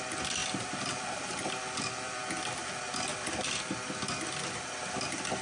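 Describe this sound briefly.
A Lego Technic motor-driven ball module runs with a steady whir of plastic gears.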